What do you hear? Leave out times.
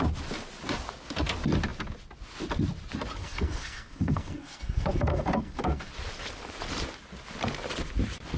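Heavy rustling and bumping close to the microphone.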